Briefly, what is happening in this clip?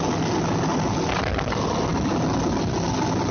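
Single-engine light aircraft's engine and propeller droning steadily in flight, heard loud from inside the cockpit.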